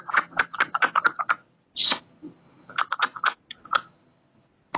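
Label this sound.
clicking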